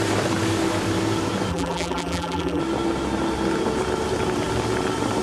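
Bellagio fountain water jets spraying and falling back into the lake: a loud, steady rushing hiss of water with no breaks.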